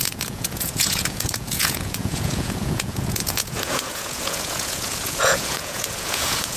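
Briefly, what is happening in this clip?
Small twig fire crackling in a metal bushbox wood stove, with sticks being laid onto it by hand. Sharp pops come throughout.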